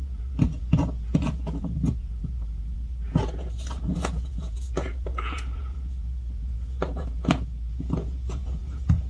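Tiny rubber puzzle-eraser pieces being handled and pressed together on a wooden tabletop: scattered light taps and clicks with a few brief scratchy rustles, over a steady low hum.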